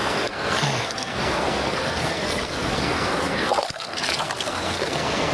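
Shallow seawater washing and splashing around a wader's legs and hands as a palometa is released and swims off, over a steady hiss of surf.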